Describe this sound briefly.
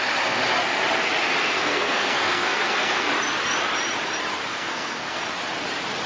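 A city bus passes close on a wet road.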